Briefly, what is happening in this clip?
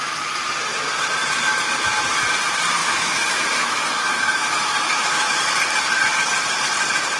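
Model railway locomotive's small electric motor whining steadily and its wagons' wheels rattling on the track as a train of tank wagons runs around the layout.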